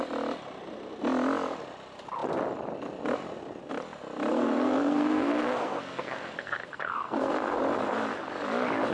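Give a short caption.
KTM 350 EXC's four-stroke single-cylinder engine revving up and down repeatedly as the dirt bike is ridden hard over rough trail, with occasional knocks and rattles from the bike over the ground.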